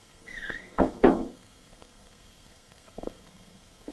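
A wooden plank door creaks briefly, then bangs twice against its frame with two loud knocks of wood about a quarter second apart; a faint knock follows near the end.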